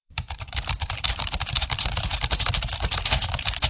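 Fast typing on a low-profile computer keyboard: a quick, continuous run of key clicks that starts a moment in.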